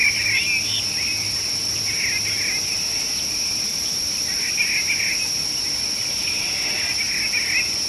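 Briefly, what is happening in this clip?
A steady, high-pitched insect drone runs on.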